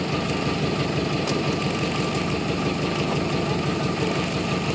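Wooden fishing boat's engine running steadily.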